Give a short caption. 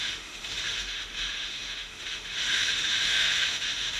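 Off-road motorcycle engine running while riding a rough gravel track, heavily mixed with wind buffeting the microphone.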